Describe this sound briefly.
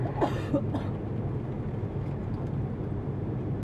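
Steady low rumble of an Airbus A330-300's engines and airframe heard from inside the passenger cabin as the aircraft rolls along the ground after landing.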